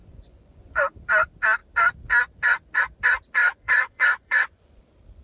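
A run of about twelve evenly spaced turkey yelps, roughly three a second, loud and close, starting about half a second in and stopping shortly before the end.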